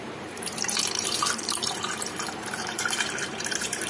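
Cold water poured from a bottle into a glass of ice cubes, mint and lemon slices, splashing and trickling over the ice; the pour starts about half a second in.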